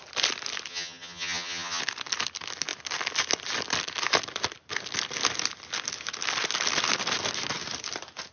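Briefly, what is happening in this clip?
Plastic sleeves of sticker sheets crinkling and rustling as they are pulled from a mailer and handled.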